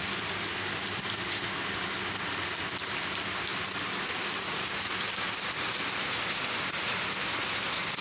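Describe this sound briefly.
Heavy rain pouring steadily onto a flooded flat concrete roof, splashing into standing water.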